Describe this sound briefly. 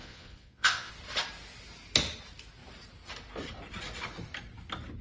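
Plastic front grille of a Toyota Land Cruiser Prado KZJ95 being worked loose from its retaining clips and fastener by hand: a handful of sharp plastic clicks and knocks spread out, with light rattling between them.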